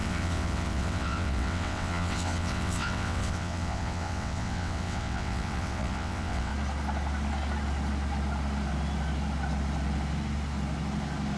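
Komatsu D58E crawler dozer's diesel engine running steadily, with a few sharp metallic clanks about two to three seconds in. The engine eases off slightly a little after three seconds.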